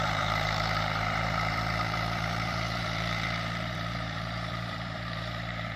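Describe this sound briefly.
Eicher 380 tractor's diesel engine running steadily as the tractor drives away, slowly growing fainter.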